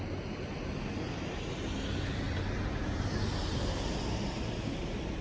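Vehicle noise: a steady low rumble with a hiss that swells about two and a half seconds in and then eases.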